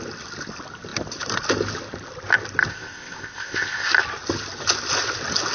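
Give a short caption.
Sea water lapping and slapping against the hull of a plastic sit-on-top fishing kayak.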